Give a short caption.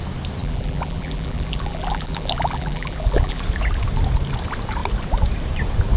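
Small splashes and dripping water from a hooked tilapia thrashing at the surface and being lifted out on a fishing pole, with scattered faint ticks.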